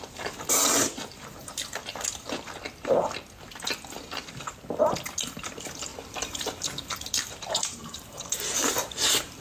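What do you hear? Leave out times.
Close-up eating sounds.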